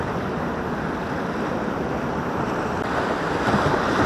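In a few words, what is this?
ocean waves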